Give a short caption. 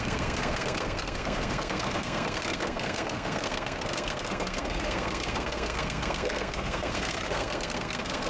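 Hail and heavy rain pelting a car's roof and windshield, heard from inside the cabin: a dense, steady clatter of impacts over the hiss of rain.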